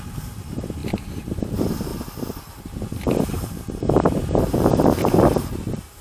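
Wind buffeting an outdoor microphone in uneven gusts, a low rumble that swells loudest in the second half.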